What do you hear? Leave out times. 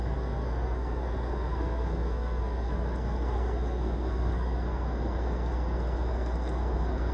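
A crane's engine running steadily with a low hum as the boom is raised.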